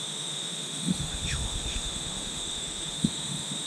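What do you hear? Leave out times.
Insects in the grass chirring in a steady high drone.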